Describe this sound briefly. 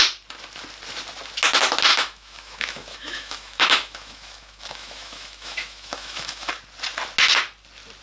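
Black plastic mailer bag and clear shrink wrap crinkling and tearing as a parcel is cut open with scissors and pulled apart, in irregular loud bursts of sharp crackles.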